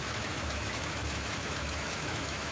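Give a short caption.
Zono ZD-F450 square-bottom paper bag machine running: a steady, dense mechanical clatter from its rollers and folding mechanism, with a fast low pulse underneath.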